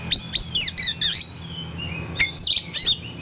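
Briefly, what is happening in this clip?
Oriental magpie-robin (kacer) singing.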